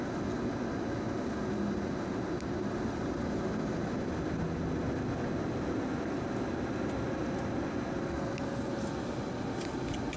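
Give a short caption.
Steady rumble of a car driving along a road: tyre and engine noise heard from inside the cabin, with a few faint clicks.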